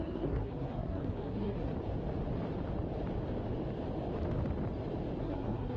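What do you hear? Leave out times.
Wind rushing over a microphone held out of the window of a moving passenger train, with the train's running noise underneath.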